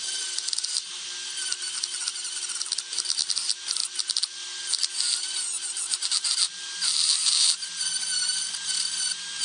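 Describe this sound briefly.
A small handheld rotary tool running at high speed, its bit grinding on a metal ring terminal crimped to a red wire, with a steady high whine that dips slightly under load.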